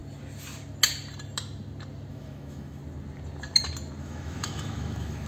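Metal clinks from a hand-press lemon squeezer and steel kitchenware handled while a lemon is pressed over a steel mixer jar. There are about five separate sharp clinks, the loudest nearly a second in and again about three and a half seconds in, over a faint steady hum.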